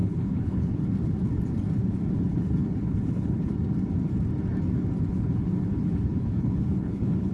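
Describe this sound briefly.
Boeing 767's Pratt & Whitney PW4000 engines and the runway rollout heard from inside the cabin over the wing.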